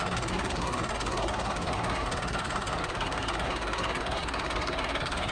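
Miniature tractor's engine sound running steadily with a rapid knocking chug as the tractor drives off pulling a disc harrow.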